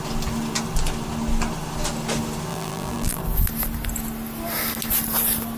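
A phone being picked up and handled while recording: several sharp knocks about three seconds in, then a brief rustle with clicks, over a steady low hum.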